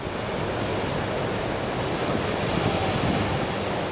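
Ocean surf breaking against rocks, a steady wash of noise.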